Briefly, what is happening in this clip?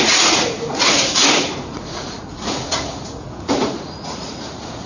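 Handsaw cutting through a pig's neck to take off the head.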